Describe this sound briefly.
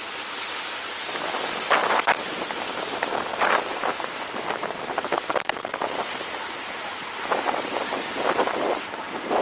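Steady rushing noise of wind and water on a moving ferry's deck.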